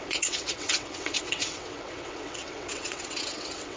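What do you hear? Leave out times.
Carving knife slicing small chips from a linden-wood workpiece while chamfering its edges: faint, short scraping cuts that come at irregular intervals, in loose clusters.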